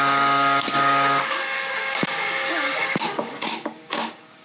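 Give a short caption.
Pneumatic brad nailer firing a string of sharp shots into pine strips, with wooden strips knocked into place, over the steady hum of an air compressor running.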